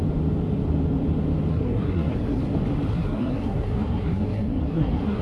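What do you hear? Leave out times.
Steady road and engine noise heard inside a car's cabin while it drives on a snow-covered highway: a low, even drone with a steady hum running through it.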